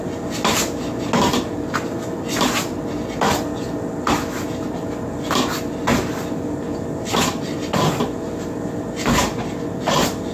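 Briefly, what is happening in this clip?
A rattan ring knocking against the forearms and hands as it is worked through Wing Chun ring drills.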